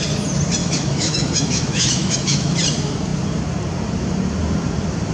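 Long-tailed macaque giving a quick run of short, high-pitched squeals, some falling in pitch, that stops about halfway through. A steady low hum runs underneath.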